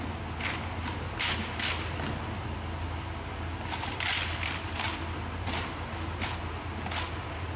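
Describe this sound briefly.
Rifle drill handling: a string of sharp slaps and clicks as hands strike the rifles in unison.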